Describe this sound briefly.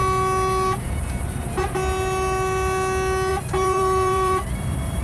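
A vehicle horn with one steady note, blown as a warning at a lorry driving the wrong way on the motorway.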